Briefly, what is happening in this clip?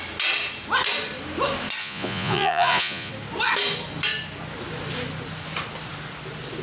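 Kalaripayattu sparring.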